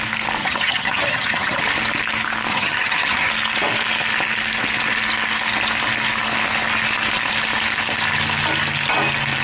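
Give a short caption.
Sliced potatoes sizzling and crackling in hot vegetable oil in a cast-iron skillet as they are tossed and turned, with a few light knocks.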